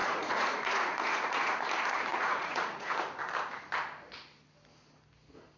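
Audience applauding, a dense patter of clapping that dies away about four and a half seconds in.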